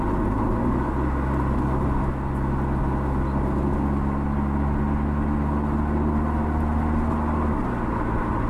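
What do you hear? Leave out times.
Mercedes CLA45 AMG driving along a road, with a steady engine hum under road and tyre noise. The engine's tone changes abruptly a few times.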